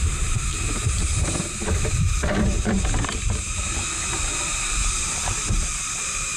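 Uneven low rumble of wind and movement noise on the microphone, under a faint steady hiss, with a short scrape or rustle about two and a half seconds in.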